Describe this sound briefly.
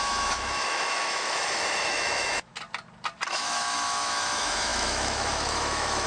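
Rheem outdoor heat pump/air-conditioner condenser unit running, its compressor and condenser fan making a loud, steady mechanical noise.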